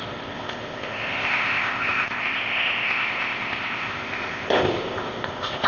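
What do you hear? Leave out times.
Table tennis ball struck with a bat.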